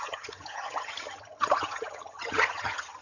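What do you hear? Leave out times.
Wet mud and shallow water being worked by hand, with irregular squelches, splashes and trickling water.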